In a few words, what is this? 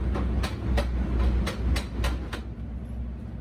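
hand tools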